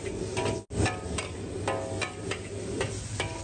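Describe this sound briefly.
A metal wok spatula scrapes and clanks rapidly against a wide iron wok as mee goreng noodles are stir-fried. The frying noodles sizzle steadily underneath.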